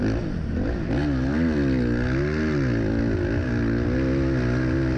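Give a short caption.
Racing quad (ATV) engine heard close on board, revving up and falling back over and over as the throttle is opened and closed around a dirt motocross track.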